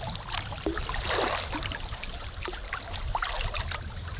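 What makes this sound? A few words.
kayak paddle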